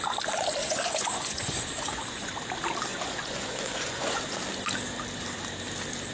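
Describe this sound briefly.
Water splashing and trickling as a person wades in a shallow river and handles a fishing net, in several short bursts.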